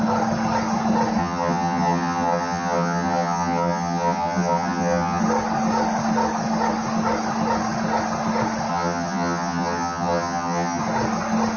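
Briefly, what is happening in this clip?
Small DIY CNC router milling a copper-clad circuit board: the rotary-tool spindle runs at high speed with a steady high whine while its bit cuts isolation tracks, over a steady low hum and a fast, even pulsing rasp.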